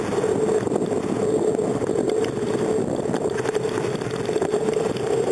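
Steady rushing wind and rolling road noise of a bicycle ride, picked up by a handlebar-mounted camera, with a steady hum running through it.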